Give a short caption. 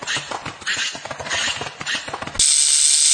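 Snake hissing in separate cut-together takes. A steady high hiss, a brief silence, a rougher hiss.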